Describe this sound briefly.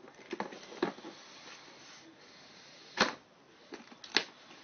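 Cardboard toy box and its packaging being handled and opened by hand: irregular clicks, taps, scrapes and tearing of cardboard.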